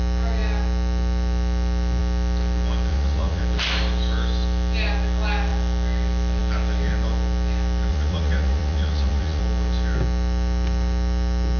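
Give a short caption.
Steady electrical mains hum, a low buzz with many overtones.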